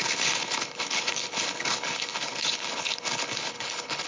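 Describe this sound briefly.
Thin plastic food-prep gloves crinkling and rustling as hands rub seasoning into raw chicken pieces.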